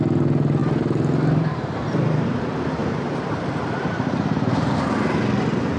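A motorcycle engine running close by, dropping away a little under two seconds in. Steady street traffic noise with other motorbike engines follows.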